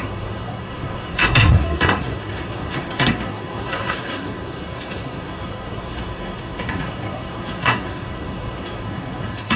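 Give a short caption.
Irregular clicks, taps and light knocks of small metal parts being handled and fitted together by hand on a workbench.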